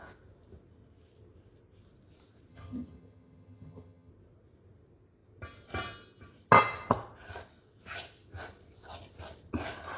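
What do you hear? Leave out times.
A fork scraping and clinking against a stainless steel mixing bowl as a thick fish-paste batter is stirred, in irregular short strokes with pauses between.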